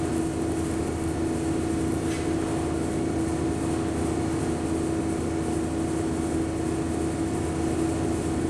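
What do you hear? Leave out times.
TIG welding arc buzzing steadily as silicon bronze filler is laid onto a small part.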